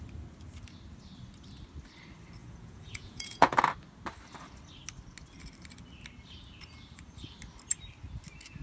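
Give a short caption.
Hands handling a Manfrotto 410 geared tripod head and small metal parts, giving scattered light clicks and taps.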